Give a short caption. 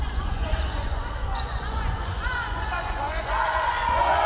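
A basketball bouncing on a hardwood gym floor during play, with players and onlookers calling out and shouting, echoing in a large hall.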